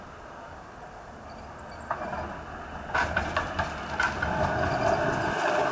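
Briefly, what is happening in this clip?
Melbourne Z3-class electric tram passing close by, its running noise growing steadily louder as it approaches.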